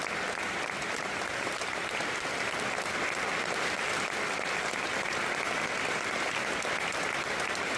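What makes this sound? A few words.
applause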